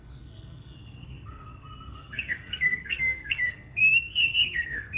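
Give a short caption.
A caged Chinese hwamei (wambi) singing in full voice, in loud bouts of rapid, varied whistled notes.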